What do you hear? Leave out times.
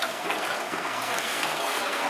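People's voices talking over a steady background hiss.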